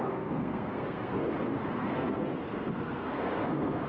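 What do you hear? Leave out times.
Airbus A300-600R freighter's twin Pratt & Whitney PW4158 turbofans at takeoff thrust during the initial climb: loud, steady jet noise that swells and wavers.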